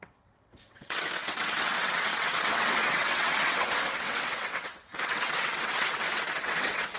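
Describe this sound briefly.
Bubble wrap popping under the wheels of an electric wheelchair: a few single pops.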